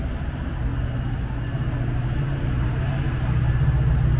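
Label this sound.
vehicle engine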